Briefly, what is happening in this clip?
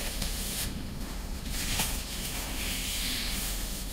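Felt-tip marker pen scratching across paper in short strokes as a drawing is outlined.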